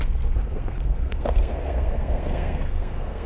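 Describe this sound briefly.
Cabin noise of a moving vehicle: a steady low road-and-engine rumble.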